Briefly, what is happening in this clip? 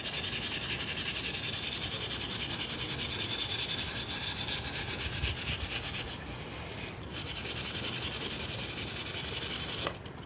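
A wire brush scrubbing rust off the wet steel head of a vintage Mann Edge Tool & Co single-bit axe in fast back-and-forth strokes, with three brief pauses. The rust has been loosened by a 24-hour vinegar soak and is coming off down to bare metal.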